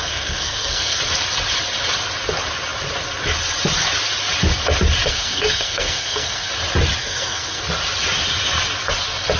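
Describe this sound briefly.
Minced meat and onions sizzling in oil in a non-stick frying pan, stirred with a plastic spatula that scrapes and clicks against the pan many times.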